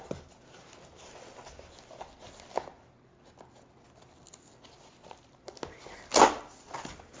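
A cardboard parcel being torn open by hand: packing tape and brown wrapping peeled off, with small rustles and crackles and one loud, short rip about two-thirds of the way through.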